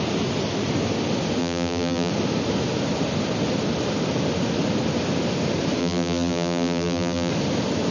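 Steady rush of falling water from a river waterfall, an even, unbroken noise.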